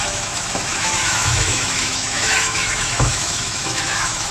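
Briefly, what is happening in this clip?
Wooden spatula stirring and scraping a thick tomato masala with potato and capsicum pieces in a non-stick wok, over a steady low sizzle of the frying sauce, with a few light knocks of the spatula against the pan.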